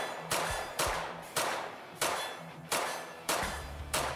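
A 9mm pistol-caliber carbine fired in slow, steady aimed shots, about eight in all roughly two a second. Each shot is followed by the ringing clang of a steel plate target being hit.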